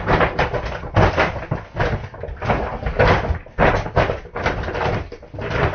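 Plastic shopping bag being handled and folded, rustling and crinkling in quick irregular bursts.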